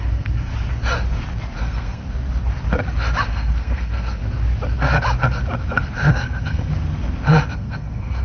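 A person's quiet breathing and short gasps over a steady low hum, with two sharper short sounds about six and a half and seven and a half seconds in.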